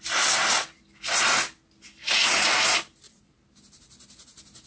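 Three short blasts from an aerosol can of WD-40 contact cleaner sprayed through its straw to flush fluff and gunk out of small gear parts. Then, near the end, a toothbrush scrubs a part with quick, faint strokes.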